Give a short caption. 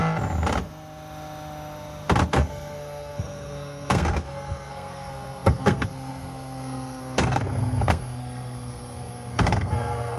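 Infiniti Q60 engine through a Fast Intentions cat-back exhaust with 10-inch sport mufflers and full downpipes, idling between a series of short, sharp throttle blips.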